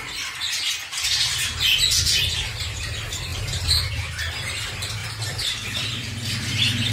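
Small caged songbirds, canaries and finches, chirping faintly and sporadically.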